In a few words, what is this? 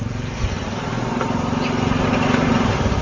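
motorcycle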